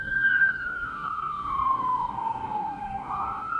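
An emergency vehicle's siren wailing, its tone sliding slowly down and then rising back up.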